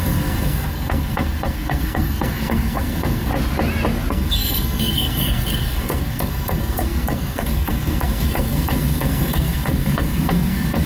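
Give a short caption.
Cleaver chopping roast meat on a chopping block.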